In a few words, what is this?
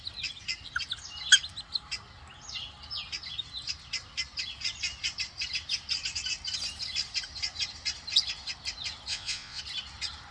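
guineafowl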